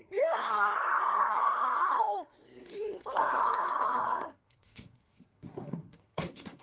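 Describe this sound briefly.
A person screaming in a string of long, wordless cries.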